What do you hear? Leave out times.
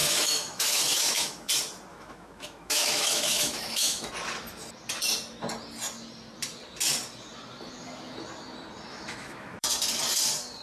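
Thin dyed capiz-shell discs clinking and clattering against each other and the wooden tabletop as they are handled and spread out.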